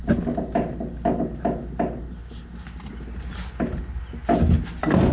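Bench arbor press driving a Teflon bushing into a 200-4R transmission's direct drum: a run of short clicks and knocks as the ram pushes the bushing in, ending in a few heavier knocks, the loudest about four and a half seconds in, as the bushing seats.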